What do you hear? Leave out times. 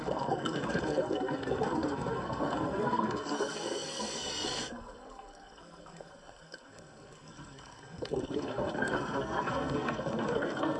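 Scuba diver breathing through a regulator.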